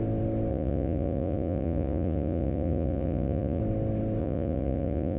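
Sports motorcycle engine heard from the rider's seat, running at a steady, unchanging cruise with no revving, under low wind rush on the helmet camera.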